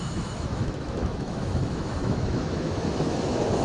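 Wind rumbling on the microphone over surf breaking on the beach: a steady, dense noise with no clear breaks.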